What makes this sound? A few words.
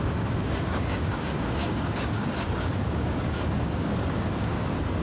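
bamboo scraping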